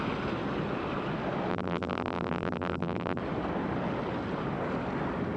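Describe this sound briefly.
Steady wind noise on the microphone mixed with the wash of water at the shoreline.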